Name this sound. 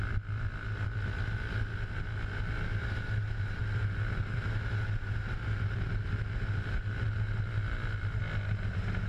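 kart engine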